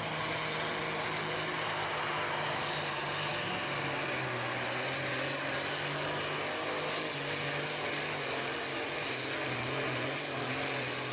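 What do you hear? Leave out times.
Diesel engine of an International pulling tractor running at full throttle under heavy load as it drags the weight sled down the track. It is a loud, steady, unbroken engine note.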